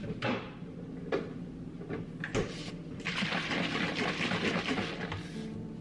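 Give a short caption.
Kitchen handling sounds: three sharp knocks, like things set down on a counter or a cupboard shutting.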